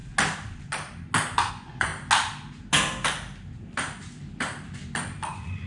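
Table tennis ball clicking off paddles and the table in a rally: about a dozen sharp, irregularly spaced clicks, the last few fainter.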